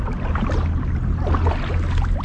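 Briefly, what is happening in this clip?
Kayak paddle strokes: the blade dipping and pulling through the water with irregular splashes and drips, over a steady low rumble.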